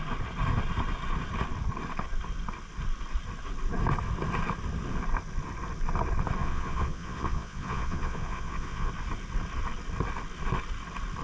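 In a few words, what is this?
wind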